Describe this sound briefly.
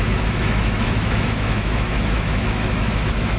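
Helicopter cabin noise in flight: a loud, steady drone of engine and rotor with a hiss of rushing air over it.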